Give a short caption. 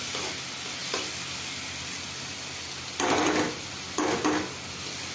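Chopped onions and tomatoes frying in oil in a steel kadhai, sizzling steadily while a metal spatula stirs and scrapes the pan.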